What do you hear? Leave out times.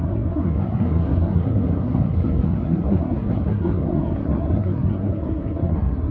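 Freight train of tank cars rolling past at close range: steel wheels on rail making a loud, steady rumble, with a steady tone held through it.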